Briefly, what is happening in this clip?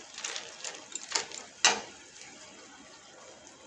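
Metal spoon stirring wet, salted raw sunflower seeds in a heavy frying pan.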